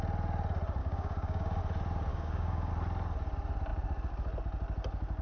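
Single-cylinder motorcycle engine running steadily with an even firing pulse. The sound cuts off abruptly just before the end.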